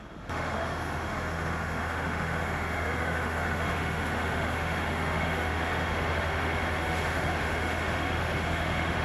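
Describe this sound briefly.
LS compact tractor's diesel engine running steadily under load, with a steady high whine over it, while the front-loader grapple carries a saw log.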